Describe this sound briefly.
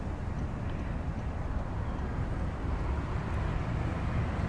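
Steady low rumbling noise without a clear pitch.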